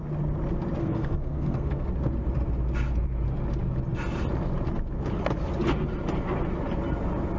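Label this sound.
vehicle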